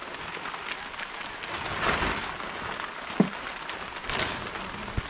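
Steady rain falling, with one sharp knock about three and a half seconds in. The sound cuts out for an instant near the end.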